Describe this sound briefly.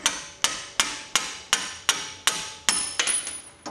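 Hammer blows on the strut-to-knuckle bolts of a Subaru WRX/STI's front suspension, tapping them out.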